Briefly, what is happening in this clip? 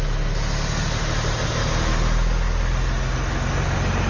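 Caterpillar C15 inline-six diesel of a Peterbilt 379 running steadily at low speed, heard from inside the cab as the truck creeps through a tight turn.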